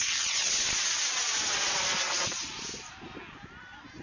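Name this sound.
rocket motor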